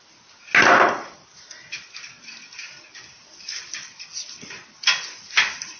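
A pair of pliers set down on a wooden table with a single loud knock about half a second in, followed by black PVC insulating tape being peeled off its roll and wound around a twisted wire joint, in short irregular crackles.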